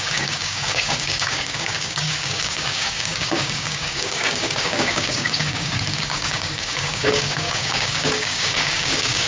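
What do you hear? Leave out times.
Egg, shallots and vegetables stir-frying in hot oil in a non-stick wok, a steady sizzle with frequent small scrapes and taps as a silicone spatula stirs and turns the food.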